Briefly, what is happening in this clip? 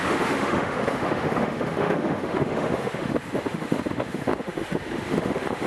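A motor vehicle's engine on the road.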